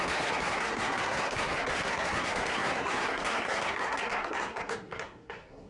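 Audience applause, many hands clapping together, that dies away about five seconds in with a few last claps.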